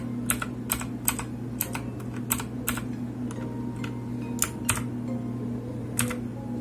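Redragon Kumara K552 mechanical keyboard keys pressed one at a time: about ten separate clicks, unevenly spaced, over a steady low hum.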